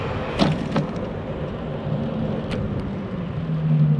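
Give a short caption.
Steady wind and tyre noise on a bicycle-mounted camera riding a bike path, with car traffic passing on the road alongside. A few sharp knocks and rattles stand out.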